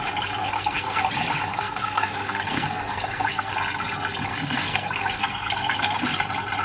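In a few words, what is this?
water tap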